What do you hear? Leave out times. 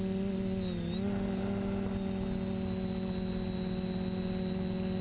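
Quadcopter's brushless motors and propellers heard from on board the aircraft: a steady multi-tone drone with a thin high whine above it. The pitch dips briefly several times as the throttle eases and picks up again.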